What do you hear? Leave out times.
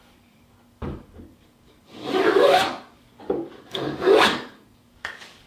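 Hand plane shaving the edge of a walnut strip to cut a bevel: a light knock.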